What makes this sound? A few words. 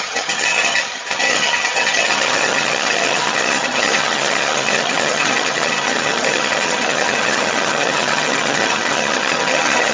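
car engine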